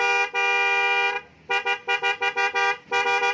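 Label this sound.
vehicle horn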